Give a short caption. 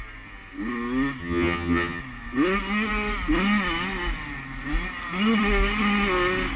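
Kawasaki 85cc two-stroke motocross bike engine at full race throttle.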